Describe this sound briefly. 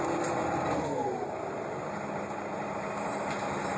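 Inside an Irisbus Citélis 12 city bus with a Voith automatic gearbox: the engine and driveline hum climbs in pitch as the bus accelerates.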